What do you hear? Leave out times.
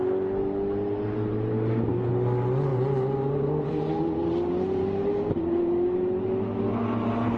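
Two Ferrari GT race cars' V8 engines accelerating hard through the gears.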